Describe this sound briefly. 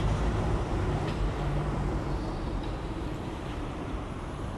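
Steady road traffic noise of cars and other vehicles passing.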